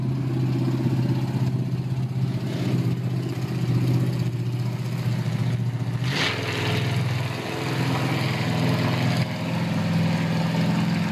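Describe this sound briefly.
Engine of a lifted Chevy pickup mud truck on tractor tires pulling through a mud bog.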